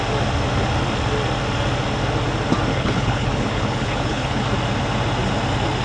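Fire engine's diesel engine idling with a steady low hum and an even pulse. A single short knock sounds about two and a half seconds in.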